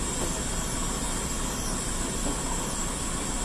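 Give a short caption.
Steady hiss and rush of steam at the open firebox of a steam yacht's boiler.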